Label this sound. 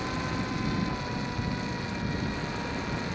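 model airplane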